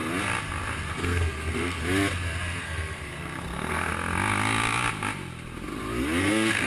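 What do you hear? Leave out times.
Dirt bike engine being ridden along a trail, its pitch rising and falling again and again as the throttle is worked, with clattering and a couple of sharp knocks.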